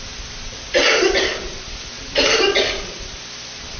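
Two faint coughs, about a second and a half apart, over a low steady room hum.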